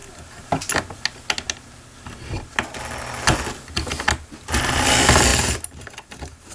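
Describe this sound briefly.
A screwdriver prying at the metal clips that hold a blind to a window frame: irregular clicks, taps and small metallic rattles.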